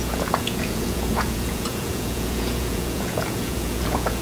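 A person drinking water from a plastic fruit-infuser bottle: faint scattered sips and swallows over a low steady hum.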